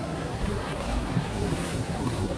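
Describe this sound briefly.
Wind buffeting the microphone of a camera riding on a moving Vespa scooter, over the scooter's engine running steadily.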